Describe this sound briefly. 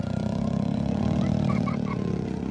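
Nittoo 7.5 hp four-stroke gasoline engine pushing a small outrigger boat at speed on its first test run.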